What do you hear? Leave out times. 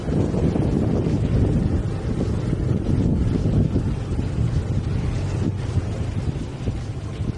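Wind buffeting the microphone of a moving motorcycle, a steady low rumble with the bike's running noise underneath.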